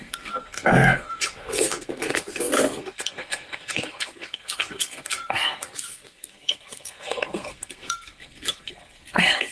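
Close-up eating sounds: chewing, smacking and sucking as meat is gnawed off a braised pork bone, in irregular loud bursts, with small clinks of a utensil against a glass bowl.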